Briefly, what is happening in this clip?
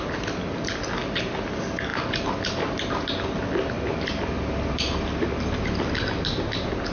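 Close-miked eating sounds: chewing and biting into soft seafood, with wet mouth smacks and small sharp clicks at irregular intervals.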